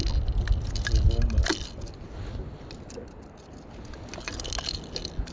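Metal pliers and lure hooks clicking and clinking as a lure is worked free from a northern pike's mouth, in scattered clicks that are loudest about one and a half seconds in and again about four and a half seconds in. Wind rumbles on the microphone underneath.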